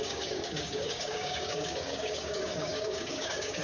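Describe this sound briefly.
Water running steadily, as from a tap.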